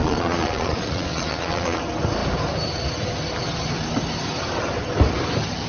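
Stick vacuum cleaner running steadily: a rushing suction hiss with a faint high whine, and a single short bump about four and a half seconds in.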